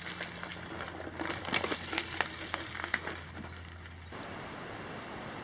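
Bicycle tyres rolling over sticks and dry leaf litter on a dirt bush track: a stream of irregular crackles and snaps. The crackling stops abruptly about four seconds in, leaving a steady hiss.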